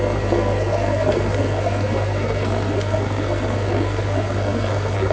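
Aquarium water bubbling and churning, as from vigorous aeration, over a steady low pump hum.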